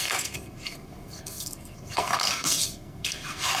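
A clear ruler being picked up and set down on a sheet of cardstock over a cutting mat, with light clacks and paper handling just after the start and again about two seconds in.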